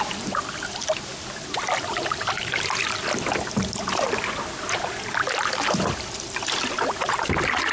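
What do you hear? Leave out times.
Canoe paddle strokes in calm lake water.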